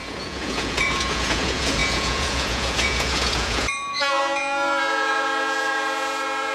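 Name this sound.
train horn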